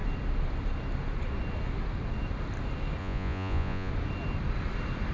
Nanjing W. Rd., Taipei - walking on the Road
walking on the Road, Traffic Sound, Through a variety of different shops, Binaural recordings, Zoom H4n+ Soundman OKM II
Taipei City, Taiwan, 6 February 2014, ~14:00